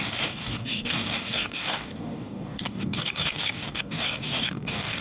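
Ferro rod scraped over and over with a knife, the rod pinned against a feather stick to shower sparks into its wood curls: a quick run of rasping strokes, about two or three a second, with one sharp click near the middle.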